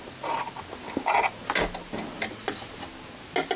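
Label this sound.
overlocker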